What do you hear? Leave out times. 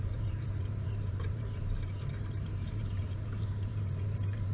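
Engine coolant poured from a plastic gallon jug into a pickup's radiator filler neck, refilling the cooling system after a radiator repair.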